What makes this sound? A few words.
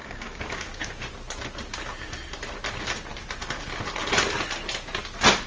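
plastic bag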